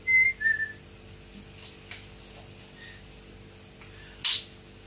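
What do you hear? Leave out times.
A person whistling a short tune of a few notes.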